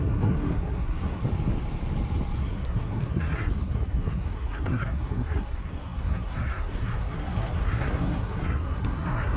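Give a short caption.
Steady wind noise buffeting the microphone of a handlebar-mounted camera on a road bike moving at about 40 km/h.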